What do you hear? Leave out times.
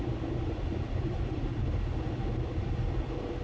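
Steady low rumble of road and engine noise heard inside a car's cabin while driving.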